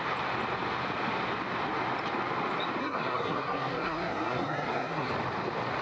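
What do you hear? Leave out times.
Heavy six-wheel-drive truck's engine working steadily as it fords a river, over a loud, even rush of flowing and splashing water.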